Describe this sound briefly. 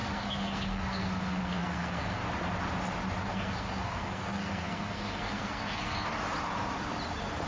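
Honey bees foraging on weeping cherry blossoms, their buzzing a low hum that swells and wavers as bees pass close.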